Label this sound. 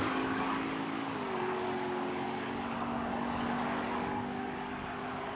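car engine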